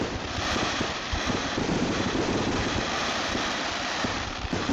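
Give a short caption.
Fireworks going off in a dense, continuous barrage of bangs and crackles, loud throughout, the pops coming too fast to count.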